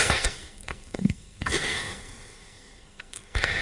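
A person breathing softly close to the microphone: three quiet breaths, with a few faint clicks between the first two, in a small quiet room.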